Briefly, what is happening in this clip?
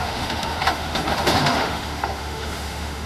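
Tata Hitachi EX215 hydraulic excavator's diesel engine running steadily with a deep drone while the machine digs and swings through broken rock.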